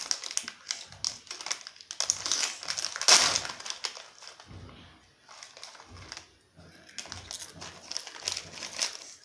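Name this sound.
chip packet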